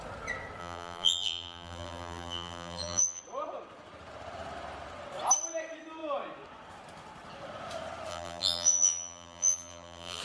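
Honda CG Titan 150 single-cylinder motorcycle engine running at low speed with a steady, quick exhaust pulse, cutting off suddenly about two and a half seconds in. Faint voices and a few short high chirps or squeaks follow.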